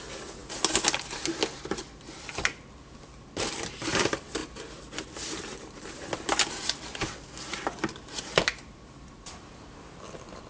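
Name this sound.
flour bag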